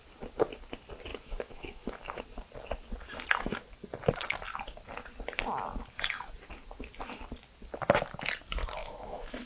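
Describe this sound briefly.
Close-miked eating of a crepe cake with fresh cream: chewing and wet mouth sounds with frequent small clicks and smacks throughout.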